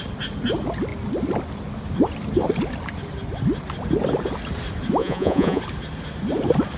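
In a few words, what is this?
frog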